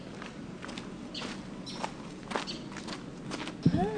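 Footsteps on a sandy dirt street: a handful of irregular short steps over a low outdoor hum, with a louder thump near the end.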